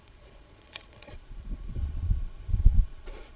Caballero Fabriek, binckhorst, den Haag
Saving boat on ice, contact mics
Laak, The Netherlands, 6 February